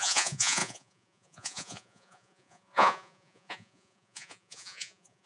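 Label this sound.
wrapper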